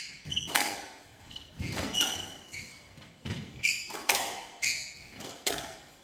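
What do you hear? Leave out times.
Squash rally.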